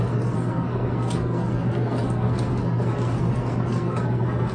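Steady low room hum with faint scattered clicks and mouth sounds of two people chewing sandwiches.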